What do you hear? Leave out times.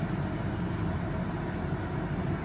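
Ghee heating in a nonstick kadai over a lit gas burner: a steady hiss over a low rumble.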